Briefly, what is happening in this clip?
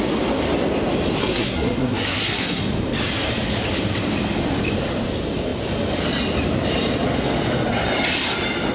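Double-stack intermodal container train rolling past: a steady rumble of steel wheels on rail, with scattered clicks of wheels over rail joints and intermittent high wheel squeal.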